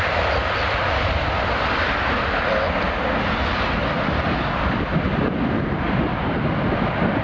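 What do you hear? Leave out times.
Rolls-Royce Trent 772 turbofans of an Airbus A330-342 at takeoff power during the takeoff roll.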